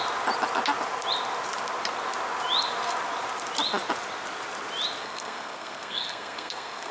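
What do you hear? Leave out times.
Hens pecking food off a wooden tray: sharp scattered taps.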